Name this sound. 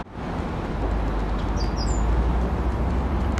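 bird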